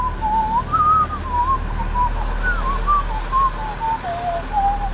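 A person whistling a meandering tune in short phrases, with a low steady hum underneath.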